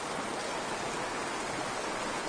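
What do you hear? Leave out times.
Small mountain creek flowing, a steady rush of water.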